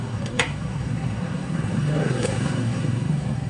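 A motor vehicle's engine rumbling, swelling for a second or so in the middle, with a few sharp metallic clicks of a long socket wrench being worked on a motorcycle cylinder head.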